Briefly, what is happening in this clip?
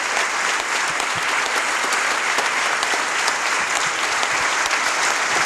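A theatre audience applauding steadily, a dense sustained clapping from a full house.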